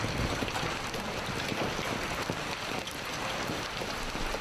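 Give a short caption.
Hail and rain pelting clay roof tiles: a dense, steady patter of countless small impacts.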